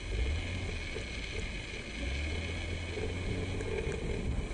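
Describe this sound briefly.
A vehicle driving along a dirt track, heard from inside its cabin: a steady low rumble of engine and tyres on the dirt, with a steady hum.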